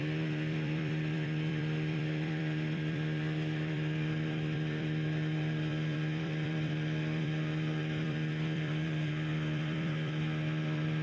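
Tour boat's engine running steadily at constant speed, an even drone with a low hum.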